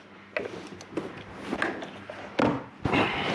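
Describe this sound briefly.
Hand ratchet and extension clicking as they are worked down a spark plug tube.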